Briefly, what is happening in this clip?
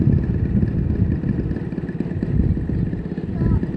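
Wind buffeting the microphone outdoors: a loud, uneven low rumble.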